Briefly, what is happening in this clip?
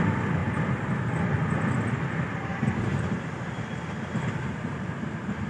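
Steady drone of tyres and engine heard from inside a moving car's cabin at highway speed.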